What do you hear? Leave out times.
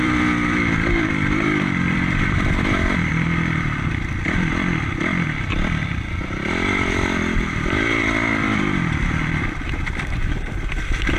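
Trail motorbike engine running under changing throttle, its revs rising and falling. There are scattered knocks and rattles from riding over a rough gravel track.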